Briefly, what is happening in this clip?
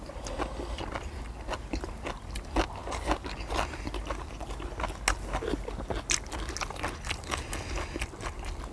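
Close-miked chewing and biting of grilled pork belly and gochujang-glazed deodeok root, with many short crunchy clicks and crackles throughout.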